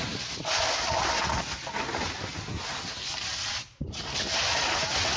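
Snowboard sliding and scraping over firm, rough snow in a half-pipe: a continuous rasping hiss that swells and eases as the rider turns. It breaks off briefly about four seconds in, then carries on.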